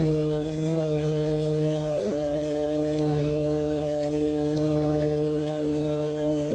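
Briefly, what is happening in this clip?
Greenworks 40V cordless string trimmer's electric motor and spinning line.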